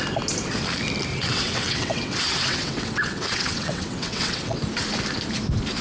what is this
Soundscapes > Nature
030 BAMBOO BLACKBIRD BIRDS WIND
bamboo, birds, blackbird, wind